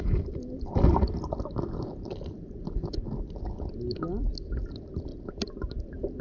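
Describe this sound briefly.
Underwater sound of shallow sea water heard through a submerged camera.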